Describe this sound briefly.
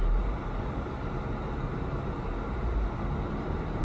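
Steady road and engine noise heard inside a moving car: a low rumble with a broad hiss.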